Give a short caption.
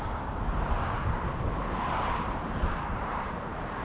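Outdoor city street ambience.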